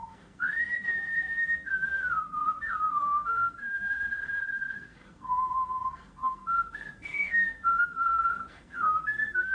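A person whistling a slow tune: one clear note at a time between pauses, some notes held for about a second, with short slides up and down between them.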